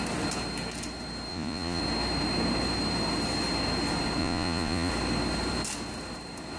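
CNC machining center running a cutting cycle on a 3/4 NPT port, with flood coolant spraying, a steady high whine and a dense wash of machine and coolant noise. The noise dips briefly about a second in and again near the end, with a few sharp clicks.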